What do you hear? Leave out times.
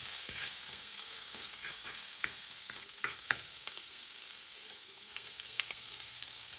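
Cabbage and carrots sizzling in a hot wok while being stirred and tossed with a wooden spatula, with scattered knocks of the spatula on the pan.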